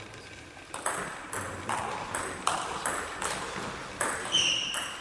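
Table tennis rally: a plastic ball clicking off the bats and bouncing on the table, starting about half a second in with the serve and going on at a quick, uneven pace of roughly two hits a second. A short high squeak comes near the end.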